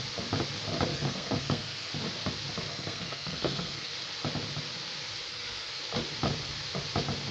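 Handfuls of chopped managu (African nightshade) greens scooped by hand from a plastic basin and dropped into a steel pot, giving irregular rustles and light knocks over a steady sizzle of onion and tomato frying beneath them.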